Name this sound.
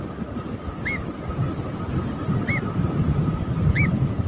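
bird chick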